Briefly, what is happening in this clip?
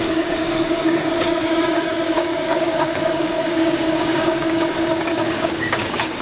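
One-foot gauge 0-4-2 steam locomotive running on a test run after a slide-valve repair, with a steady chuffing rush of noise from the engine. Its whistle sounds in short blasts.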